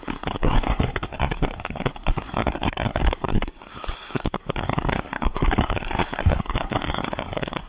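Wind buffeting the microphone in irregular gusts, a rumbling, crackling noise that rises and falls.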